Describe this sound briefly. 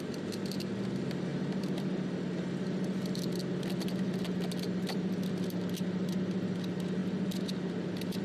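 An engine running with a steady low hum, and light scattered clicks and taps as the clips of a truck's air cleaner housing cover are worked by hand.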